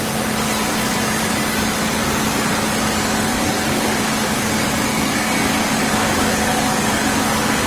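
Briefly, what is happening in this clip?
Automatic horizontal hydraulic baler running: a steady mechanical drone with a constant low hum under broad machinery noise.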